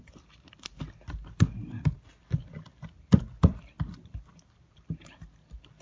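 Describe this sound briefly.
Fluffy slime made from glue, shaving cream and borax being squeezed and pulled by hand, giving off irregular wet pops and clicks.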